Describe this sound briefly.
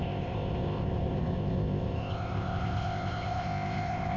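1953 Firestone 3.6 hp two-stroke outboard motor (built by Scott-Atwater) running steadily under way, pushing the boat along with water rushing in its wake. The sound cuts in abruptly a moment in.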